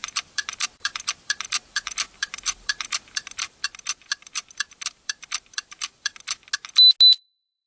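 Watch ticking, a quick steady run of about five sharp ticks a second that grows a little softer. About seven seconds in come two short, high beeps, the loudest sounds, and then the sound stops.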